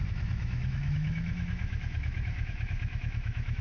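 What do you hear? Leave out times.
Kawasaki ER-6n's 649 cc parallel-twin engine idling steadily.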